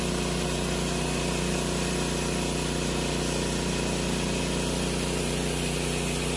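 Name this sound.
sawmill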